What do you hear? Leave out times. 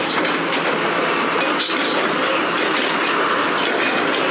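A long freight train of autorack cars rolling past, with a continuous rumble and rattle of wheels on rail. A few faint held tones come and go over it.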